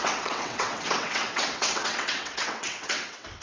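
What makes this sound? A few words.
applause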